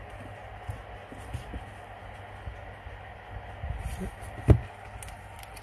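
Handling noise from a thick paperback book as it is turned over and its cover opened: light taps and rustles, with one sharp knock about four and a half seconds in.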